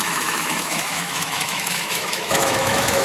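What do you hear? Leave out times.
Small narrow-gauge (009) model train running on its track: the whir of its small electric motor and the wheels on the rails.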